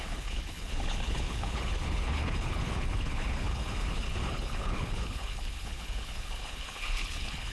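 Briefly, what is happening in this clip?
Wind buffeting a GoPro action camera's microphone while riding at speed down a groomed ski run, a steady rumble, with the hiss of snow sliding underneath.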